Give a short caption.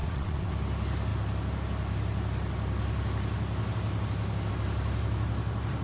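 Harbour tour boat's engine running at a steady low drone while under way, with water rushing and splashing along the hull.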